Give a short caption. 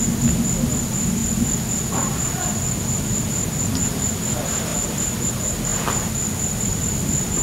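Crickets chirping in a steady, rapidly pulsing high trill, over a low steady background rumble, with a few faint clicks.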